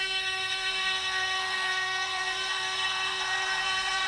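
A single long note from a distorted electric guitar, sustained at a steady pitch with no vibrato.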